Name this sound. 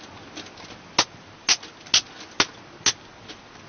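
hand slapping butter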